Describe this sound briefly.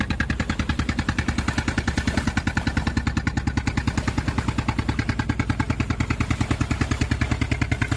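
Engine idling with a fast, even thudding beat over a steady low hum.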